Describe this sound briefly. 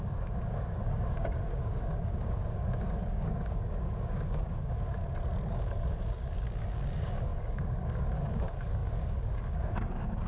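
Steady wind buffeting and road rumble on a bicycle-mounted action camera while riding, with car traffic alongside.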